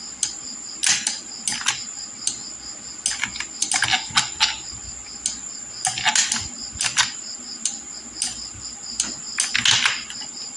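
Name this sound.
computer mouse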